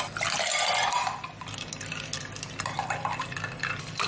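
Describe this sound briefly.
Gin and soda with ice cubes poured from a tumbler into a wine glass.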